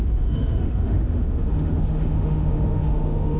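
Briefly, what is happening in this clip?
Ferrari Testarossa's flat-12 engine heard from inside the cabin while driving, its revs rising and dropping in steps through the gears, over a steady low road rumble.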